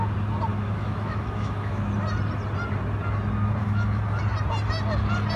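Geese honking and other waterfowl calling, many short scattered calls, over a steady low hum.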